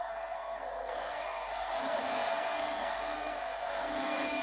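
Steady hum and hiss of running machinery at a fiber laser cutting machine, with a faint short beep about once a second. It grows a little louder about two seconds in.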